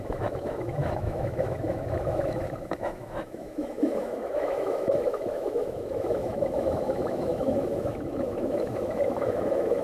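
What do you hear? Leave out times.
Underwater sound heard through a waterproof camera housing: a steady muffled hum of the water.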